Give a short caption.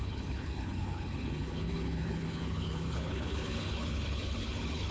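SDLG L958H wheel loader's diesel engine running steadily under load as it dumps coal into a dump truck and backs away.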